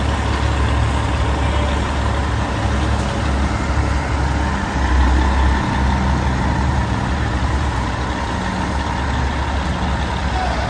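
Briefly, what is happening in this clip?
Peterbilt 389's diesel engine running at a low, steady idle as the truck creeps forward.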